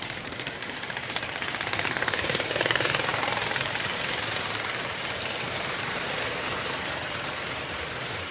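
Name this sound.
model train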